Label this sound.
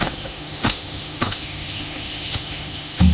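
hoe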